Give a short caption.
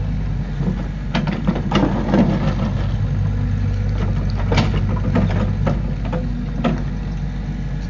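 Doosan DX55W wheeled excavator's diesel engine running steadily while it works, with scattered clanks and knocks from the bucket and stones.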